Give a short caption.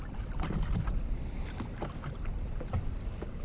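Small waves lapping and slapping against a boat hull, with low wind rumble and scattered light knocks.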